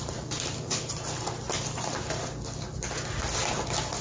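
Fingers handling and picking at the paper of a gift-wrapped tube to open it: a few light, irregular taps and scratches.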